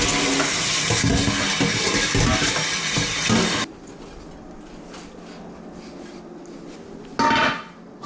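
Kitchen tap running into a stainless steel mixing bowl as it is rinsed, the bowl clanking and ringing against the sink; the water cuts off suddenly about three and a half seconds in. Near the end the steel bowl is set down on a wooden cutting board with one loud ringing clank.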